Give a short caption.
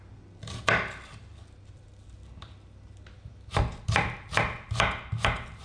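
Knife slicing an onion on a wooden cutting board.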